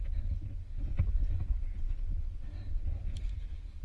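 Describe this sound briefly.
A rock climber breathing hard under effort.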